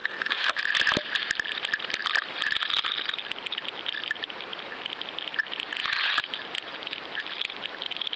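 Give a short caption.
Underwater sound heard through a submerged fishing camera: a dense, steady crackling and popping.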